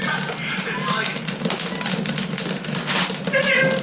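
Wood fire crackling and popping in a wood stove, with many quick sharp snaps. A brief high squeal comes near the end as the stove door is swung open.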